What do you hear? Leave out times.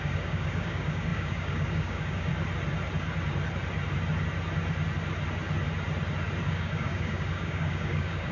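Volvo crawler excavator's diesel engine running at a steady speed, a deep even drone, as the machine is inched along the lowbed trailer.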